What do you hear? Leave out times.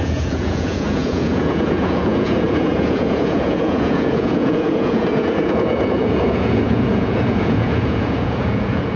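VIA Rail passenger train passing on the main line, its steel wheels clattering over the rail joints.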